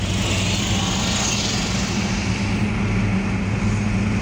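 Car engine and road noise heard from inside the cabin while driving: a steady low hum over an even rush of tyre and wind noise.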